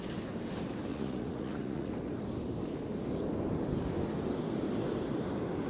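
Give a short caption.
Continuous low rumble of wind buffeting the action-camera microphone, mixed with surf breaking and washing around the wader.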